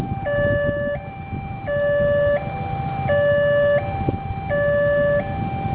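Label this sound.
crossing alarm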